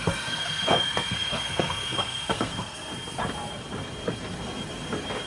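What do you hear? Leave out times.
Strasburg Rail Road #89, a 2-6-0 Mogul steam locomotive, moving slowly past with steam hissing, a thin steady high tone, and irregular clanks and clicks from its wheels and running gear.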